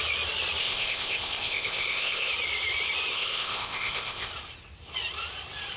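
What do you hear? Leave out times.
Small electric motor and gearbox of a radio-controlled dump truck whining, its pitch wavering up and down with the throttle.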